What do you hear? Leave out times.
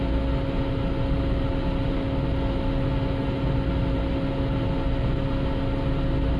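Steady drone of a car ferry's engines and on-board machinery heard from aboard the ship.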